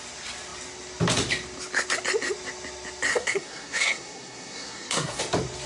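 A fluffy kitten pawing and bumping against a wooden door: a sharp knock about one and a half seconds in, a run of short clicks and rattles, and another cluster of knocks near six seconds.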